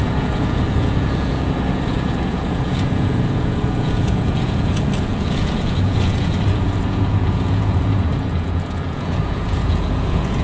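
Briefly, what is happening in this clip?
Cummins ISM diesel engine of a 2011 MCI D4505 coach running.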